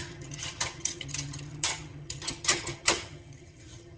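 Sharp metallic clicks, about six at irregular intervals, from a key being turned in a steel gate's multi-bolt mortise lock, the lock bolts clacking as they slide.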